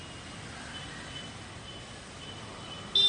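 Street traffic noise with one short, loud vehicle horn honk near the end.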